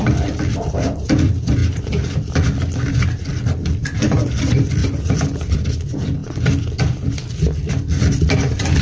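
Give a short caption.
A gloved hand works the plastic coupling nut of a toilet fill valve's supply hose under the tank. It makes a steady run of small scratchy rubbing and clicking noises.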